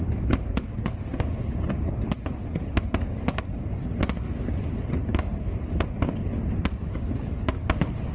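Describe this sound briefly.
Fireworks display: a dense low rumble of bursting shells with many sharp cracks and crackles packed close together, without a pause.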